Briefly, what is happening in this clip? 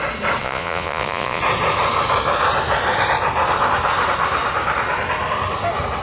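LEGO model freight train of hopper cars rolling past close by on plastic track, its wheels clicking rapidly and evenly over the track joints and growing louder as it nears. Voices of a crowd murmur underneath.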